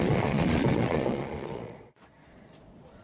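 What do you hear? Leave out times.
Express train coaches passing at speed close by, a dense rattle and clatter of wheels over the rails with some wheel squeal.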